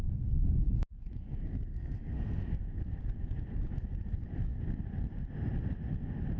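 Wind buffeting the camera microphone: heavy and gusty for the first second, then cut off abruptly and followed by a steadier, quieter wind rush.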